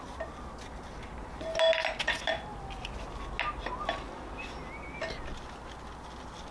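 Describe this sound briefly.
Metal clinks and light taps as a camshaft is laid into the bearing saddles of a VR6 cylinder head.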